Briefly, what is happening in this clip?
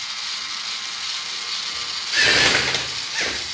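Electric motors and plastic gear trains of a LEGO Technic tracked RC straddle carrier whirring with a whine as it drives and works.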